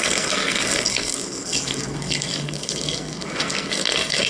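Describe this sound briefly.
Water trickling as it is poured from a stainless steel bowl into a steel mixing bowl of flour for pizza dough.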